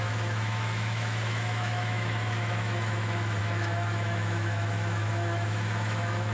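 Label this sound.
engine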